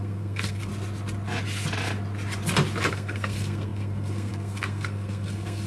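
Purple cardstock being folded along its score lines and smoothed flat by hand: scattered brief rustles and slides of paper, the busiest around the middle, over a steady low hum.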